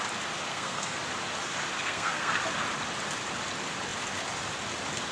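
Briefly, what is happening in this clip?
Steady rain falling, heard faintly.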